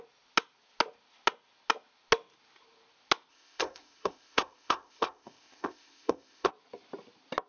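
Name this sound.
wood chopping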